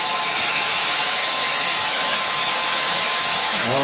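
Hand-held hair dryer blowing steadily on a wet watercolour painting, an even rushing noise with a faint steady whine.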